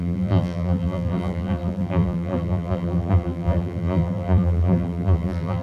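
Miele Softtronic W413 front-loading washing machine mid-wash: the drum motor hums steadily while the drum turns, and wet laundry and soapy water tumble and slosh inside. The slosh gives irregular soft knocks and splashes, several a second, from about half a second in.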